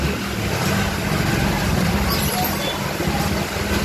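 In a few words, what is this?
potato peeler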